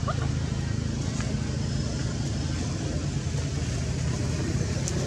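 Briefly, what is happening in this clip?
Steady low hum of an engine running.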